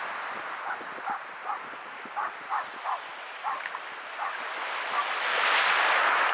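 Shallow sea waves washing in over sand at the water's edge, swelling to a loud rush about five and a half seconds in as a wave breaks right beside the microphone. A run of short, sharp calls sounds in the background between about a half and four and a half seconds in.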